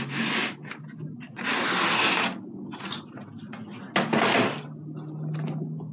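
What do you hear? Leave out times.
Boots being handled, with short rubbing and rustling sounds against the box.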